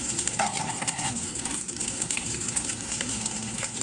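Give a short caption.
Fried rice sizzling and crackling in a hot wok.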